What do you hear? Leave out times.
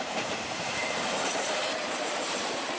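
A train passing close by at speed: a continuous rush of wheel and rail noise with a regular clickety-clack of wheels crossing rail joints.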